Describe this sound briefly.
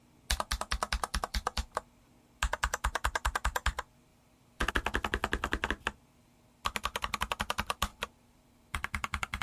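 Keychron V2 65% mechanical keyboard, stock.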